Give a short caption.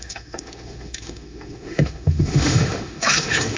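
Crayfish trap being hauled and handled: a few low knocks and a short rush.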